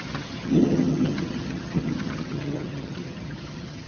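A low rumble swells about a second in and dies away over the next two seconds, with a second short thump near the two-second mark, over a faint patter.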